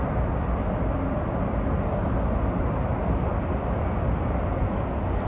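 Steady rumble of road traffic from an elevated highway, an even noise heaviest in the low end with no single vehicle standing out.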